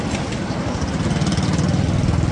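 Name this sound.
engine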